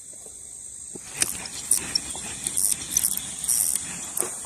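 Steady high insect buzz over the pond. From about a second in come scattered rustles and small clicks as the fishing rod is picked up and handled.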